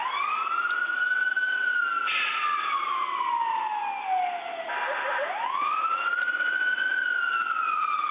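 Police car siren on wail. Each cycle rises quickly over about a second, then falls slowly for about four seconds, twice, with a third rise starting near the end.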